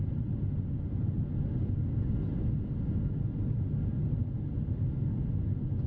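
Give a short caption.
Cabin noise on a Boeing 777-300ER.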